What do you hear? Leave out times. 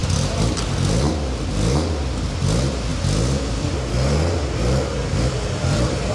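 Track-built 1982 VW Golf GTI's engine being revved in repeated blips.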